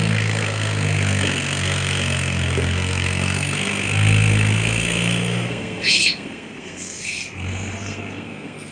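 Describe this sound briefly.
A motor vehicle's engine running, a low drone that shifts in pitch.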